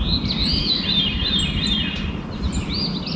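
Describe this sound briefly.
Birdsong.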